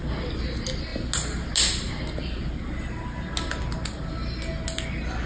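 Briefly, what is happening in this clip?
Plastic Lego pieces clicking and tapping as they are handled and pressed together: a few scattered sharp clicks.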